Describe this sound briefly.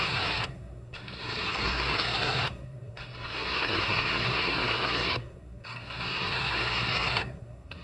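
CS 106 DSP portable radio's speaker hissing with medium-wave static as it is stepped up the AM band one channel at a time.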